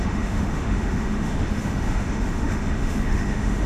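Steady outdoor background noise with a low, unsteady rumble and no distinct event.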